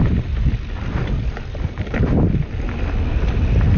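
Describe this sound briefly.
Wind rushing over the camera microphone as a Canyon Spectral 29 mountain bike rides fast along a dirt trail. Underneath are tyre rumble and irregular jolts and rattles from bumps.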